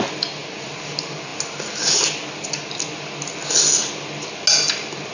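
Eating macaroni soup with a metal spoon: a couple of soft slurps and mouth noises, then one sharp click near the end.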